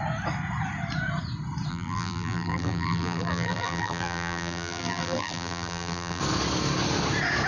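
Backyard chickens clucking in short scattered calls over a steady low hum, with a louder rooster crow near the end.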